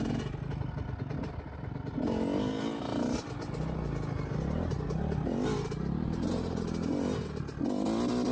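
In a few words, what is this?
dirt bike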